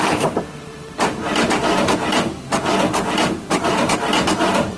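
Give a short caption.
Inkjet printer feeding and printing a page.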